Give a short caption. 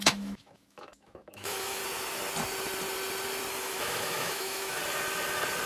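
A few sharp metal clinks of small steel parts being handled.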